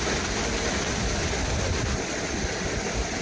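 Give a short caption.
Steady rushing of a shallow stream flowing over rocks.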